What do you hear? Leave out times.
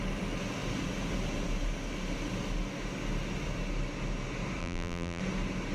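Steady jet engine and airflow noise heard inside a Yak-130 jet trainer's cockpit in formation flight, with a deep low rumble.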